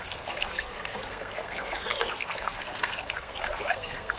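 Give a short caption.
A colony of white-eyes (pleci) chattering together: many short, overlapping chirps and twitters, with quick high notes, running without a break.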